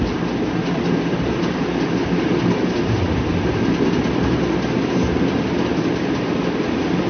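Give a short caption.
A steady, even background noise with a deep rushing character and no speech.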